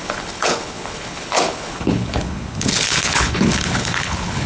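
Hands pressing and squeezing gold glitter slime mixed with foam clay, giving two short sticky pops about a second apart, then a denser run of crackling, squelching pops past the middle.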